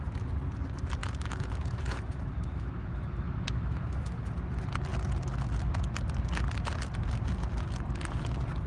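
Irregular sharp clicks and taps of a young Kangal dog's claws on brick paving as it walks about sniffing, over a low steady rumble.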